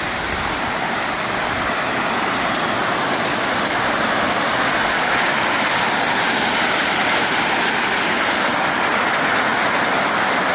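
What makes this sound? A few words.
waterfall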